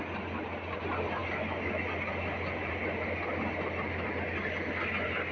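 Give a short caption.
NVT thresher running, driven by a John Deere 5050D tractor's diesel engine, threshing sorghum heads as they are fed in: steady, loud machine noise with a low hum underneath.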